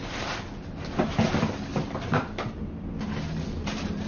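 Rustling and handling of packaged baby clothes as items are picked up and sorted, with a few light knocks and clicks, the sharpest a little past two seconds in.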